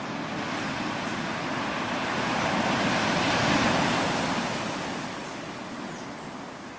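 Ocean surf: a wave rushes in and washes up the beach, building to its loudest about halfway through and fading away.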